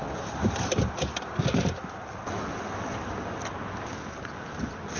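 Fabric rustling and short clicks and knocks as waders and gear are pulled from a bag in an open car boot, over a steady outdoor hiss.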